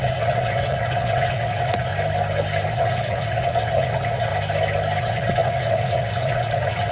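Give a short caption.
A steady low machine hum with a rushing, water-like noise, like a pump running, and a few faint ticks.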